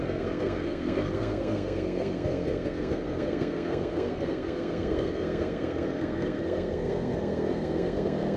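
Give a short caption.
Off-road dirt bike engine revving up and down over and over as it is worked over rocks, the pitch climbing and falling in short surges.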